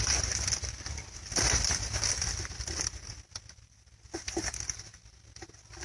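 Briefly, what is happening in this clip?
Wet mesh lú (collapsible shrimp trap net) being hauled out of the water and shaken out into a styrofoam box: irregular splashes, rustling net and knocks of the catch spilling in.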